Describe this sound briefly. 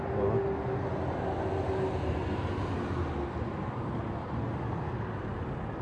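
Steady motor-vehicle noise, a low rumble with hiss.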